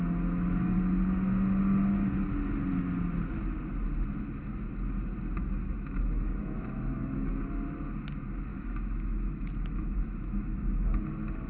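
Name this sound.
car engine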